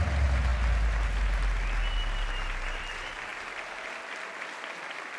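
Crowd applause, fading out over about three seconds.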